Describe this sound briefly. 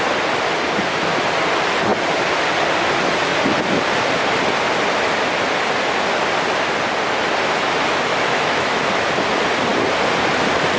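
Large waterfall, the High Falls of the Genesee River, rushing steadily, with some wind noise on the microphone.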